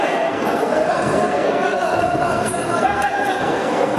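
Voices of coaches and spectators calling out, echoing in a large sports hall, over dull thuds of wrestlers' bodies on the mat.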